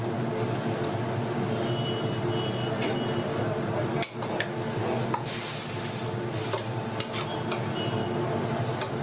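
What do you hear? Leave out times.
Food sizzling and being stirred in a large cooking pot, over a steady hum, with a couple of sharp knocks.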